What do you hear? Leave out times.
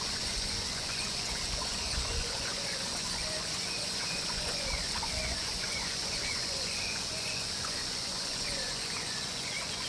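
Outdoor pond ambience: a steady hiss of trickling water with a constant high drone, and small birds chirping over and over.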